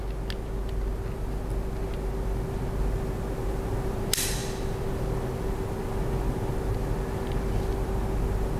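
Steady machine hum with one constant mid-pitched tone over a low rumble. Two short rustles of handling, about halfway and just before the end.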